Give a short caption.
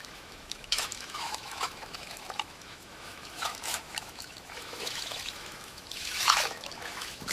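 Shallow creek water trickling, with irregular splashing and sloshing in the water and a few sharp knocks.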